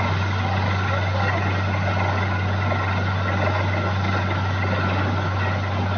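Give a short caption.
Borewell drilling rig and its air compressor running steadily and loudly, with a hiss and spatter of compressed air blowing water up out of the newly struck bore. The gush is the water yield being tested, about two inches of flow.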